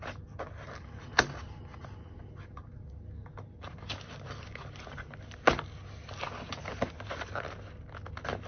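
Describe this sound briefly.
Cardboard packaging being opened and handled by hand: scattered taps, scrapes and paper rustles.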